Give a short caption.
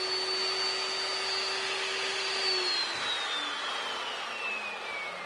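Evolution 14-inch carbide-tipped multipurpose chop saw running free with no material in the vise, loud, with a high motor whine. The whine holds steady at full speed.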